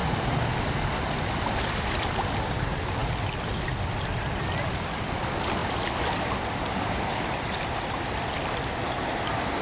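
Small sea waves washing and splashing among shoreline rocks, with a steady low rumble underneath.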